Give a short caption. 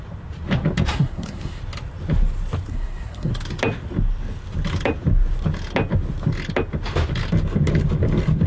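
Wrench with a Torx T45 bit working loose the bolt that holds the seat-belt retractor inside the pillar: irregular metallic clicks and knocks over the rubbing and scraping of an arm against the plastic trim.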